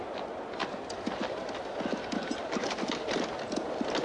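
Horses' hooves clip-clopping in many irregular strikes, growing denser from about a second in, over a steady background noise.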